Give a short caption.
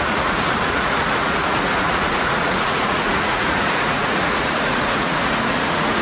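Steady rushing of the Itajaí-Açu river's flowing water, an even noise that does not change.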